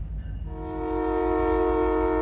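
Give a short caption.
Diesel locomotive air horn blowing for a road crossing: a long blast, a short one.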